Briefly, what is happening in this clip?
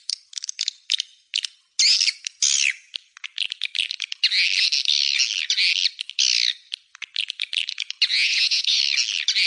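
Swiftlet calls.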